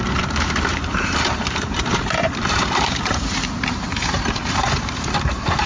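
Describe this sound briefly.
A hand rummaging through plastic cutlery and packaging: soft rustling with scattered light clicks and taps.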